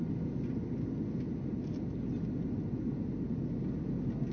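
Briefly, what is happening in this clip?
Steady cabin noise of an airliner in flight: an even, low rumble of engines and airflow heard from inside the cabin, with faint steady tones above it.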